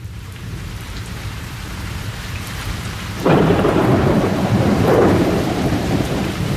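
Steady rain with thunder: a loud rumble about three seconds in and a second one about four and a half seconds in.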